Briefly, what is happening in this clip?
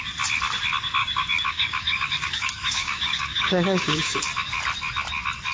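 A dense, steady chorus of frogs calling with rapid pulsing trills from the flooded field.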